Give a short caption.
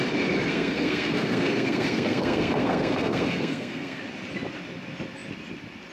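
Class 56 diesel locomotive.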